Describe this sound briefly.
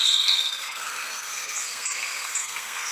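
Birds chirping and calling in short, quick phrases over a steady high hiss of background noise.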